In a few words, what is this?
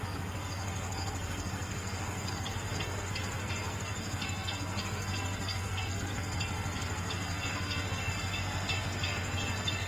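locomotive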